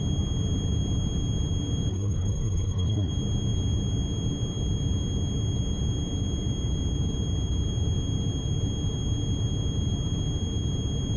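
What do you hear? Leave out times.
Steady low rumble of a container ship under way at sea, with a thin, constant high-pitched whine over it.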